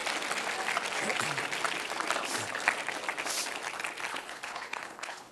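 Congregation applauding after an emphatic line from the pulpit, the clapping thinning out and dying away near the end.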